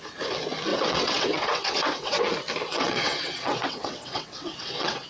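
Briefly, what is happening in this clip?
Inflated latex modelling balloons squeaking and rubbing against each other and the hands as they are twisted and bent into shape, in short, irregular squeaks and rubs.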